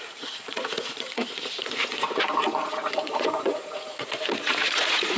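Petrol siphoned from a car's fuel tank through a hose, pattering into a plastic canister, with scattered small clicks and knocks.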